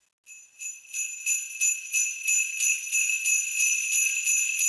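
Sleigh bells shaken in a steady rhythm, about three shakes a second, fading in from silence in the first second and growing louder.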